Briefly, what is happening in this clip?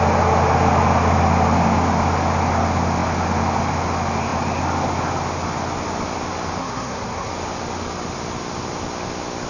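A distant engine drone over a steady hiss.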